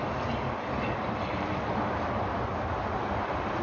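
Steady rush of wind on the microphone, with the air-cooled flat-six of a Porsche 911 (964) Carrera 2 Cabriolet running as the car rolls slowly toward it.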